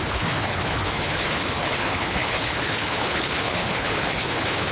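Steady rain falling and splashing onto puddled ground and foliage, an even unbroken patter.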